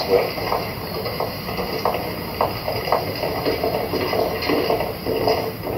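Footsteps on a hard floor, a steady walking pace of about two steps a second, from a film soundtrack heard through a television's speaker.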